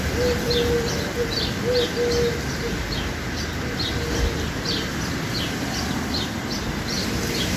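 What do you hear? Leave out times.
Sparrows chirping over and over, many short high chirps in quick succession, over steady background noise.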